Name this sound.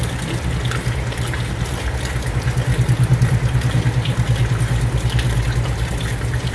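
engine hum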